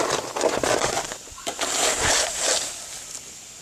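Coarse, chip-like potting substrate crunching and rustling as it is pushed and pressed by hand around a desert rose's raised roots: a busy run of crackles, loudest about a second in, that thins out after about three seconds.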